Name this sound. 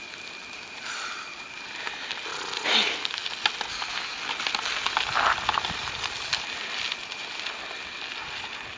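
bicycle tyres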